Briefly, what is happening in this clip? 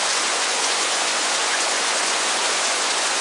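Steady rain falling on pavement, an even hiss that holds without let-up and has little low rumble.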